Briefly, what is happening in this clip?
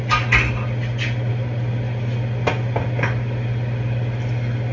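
Range hood exhaust fan running with a steady low hum, over a few light clinks of a metal spoon against pots and dishes.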